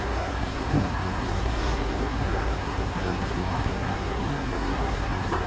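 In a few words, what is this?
winch cable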